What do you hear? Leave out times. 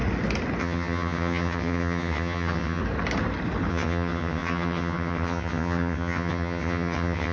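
Model train cars rolling along sectional track.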